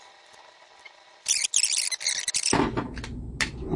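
Small screwdriver prying apart the plastic case of a Callny G202 Plus gate opener: a short run of scraping and clicking plastic, starting about one and a half seconds in and tailing off near the end.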